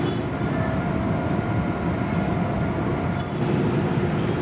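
Steady rumble of vehicle noise, with a brighter hiss swelling in from about half a second in until about three and a half seconds.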